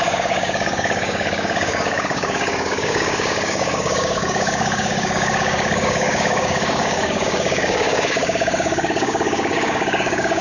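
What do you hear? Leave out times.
Yerf-Dog go-kart's small gas engine idling steadily.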